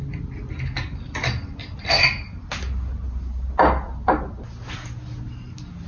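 Light clicks and clinks of a glass ceiling-fan light shade and its side thumbscrews being handled, then two sharp knocks about half a second apart as the glass shade is set down.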